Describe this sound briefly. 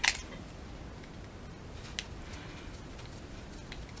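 Small metal parts clicking as the high-speed adjustment needle is fitted into a chainsaw's Tillotson carburetor: a few light clicks.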